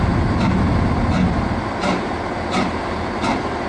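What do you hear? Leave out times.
Two-cylinder LNER B1 steam locomotive 61306 Mayflower working slowly.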